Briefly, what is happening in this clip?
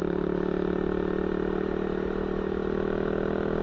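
Yamaha Y15ZR's 150 cc single-cylinder four-stroke engine running through an aftermarket YYPANG SD3 exhaust while riding.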